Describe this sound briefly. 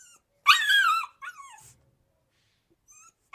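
A puppy crying: high, wavering whines and whimpers that slide up and down in pitch, broken by several louder clusters of yelping cries.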